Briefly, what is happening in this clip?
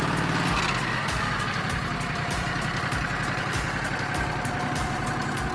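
Engine of a Bulldog BD 700 4x4 utility vehicle running as it drives along with a steady, even drone.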